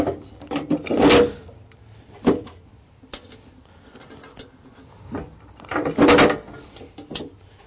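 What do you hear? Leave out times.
Metal parts of a homemade leaf-vacuum shredder being handled and fitted back together: irregular clanks, knocks and scraping of the metal blade housing and its insert.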